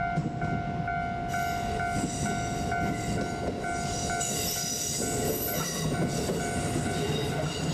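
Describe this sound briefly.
A Japanese level-crossing bell rings steadily while a KiHa 200 diesel railcar comes through.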